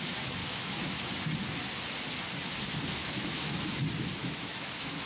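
Heavy rain pouring down steadily and splashing on a flooded street. Brief low rumbles swell up, the strongest about a second in and again about three and a half seconds in.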